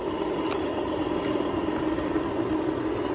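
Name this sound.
model train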